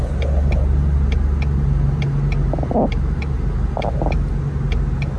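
Car engine and road rumble heard from inside the cabin, steady and low, with a light ticking repeating about three times a second. A short thump about three seconds in.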